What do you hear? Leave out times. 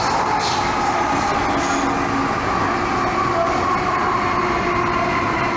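An MTR M-train metro car heard from inside while running on the line. The wheels and running gear make a steady rumble.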